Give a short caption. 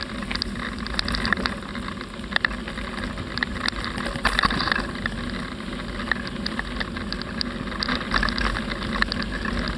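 Riding noise on a moving bicycle: wind rushing over the microphone and the bike rattling as it rolls.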